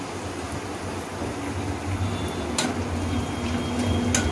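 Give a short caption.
Papdi deep-frying in hot oil in a kadai, a steady sizzle over a low hum.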